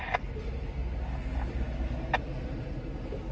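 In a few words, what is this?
freight train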